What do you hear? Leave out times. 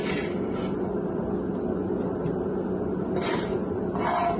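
A spatula scraping and tapping against a nonstick frying pan and a glass bowl as fried peppers and onion are scooped across, in short clusters of clinks and scrapes with pauses between. A steady low hum runs underneath.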